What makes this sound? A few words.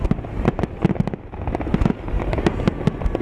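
fireworks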